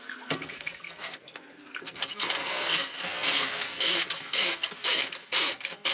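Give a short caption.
Water running and draining through a kitchen sink.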